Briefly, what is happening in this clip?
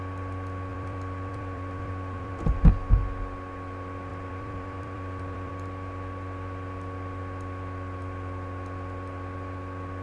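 Steady electrical hum: a low drone with several steady higher tones over it.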